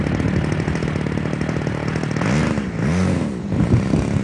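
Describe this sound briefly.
Ultra Stik RC airplane's 33cc two-stroke gas engine and propeller running steadily.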